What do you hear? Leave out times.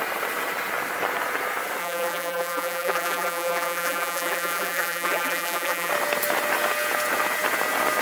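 Kaabo Wolf Warrior 11+ electric scooter's hub motors whining under hard acceleration.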